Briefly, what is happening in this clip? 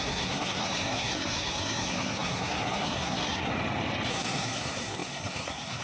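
Single-cylinder diesel engine driving a homemade circular sawmill blade that is ripping through mahogany logs.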